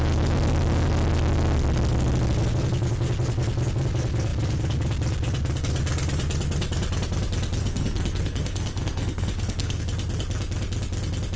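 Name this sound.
motorcycle engine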